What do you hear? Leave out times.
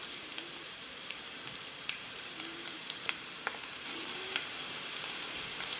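Chopped garlic sizzling in hot rapeseed oil in a stainless steel pan.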